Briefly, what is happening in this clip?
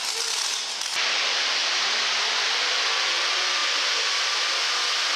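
Super modified two-wheel-drive pulling truck's supercharged engine at full throttle, dragging the weight sled.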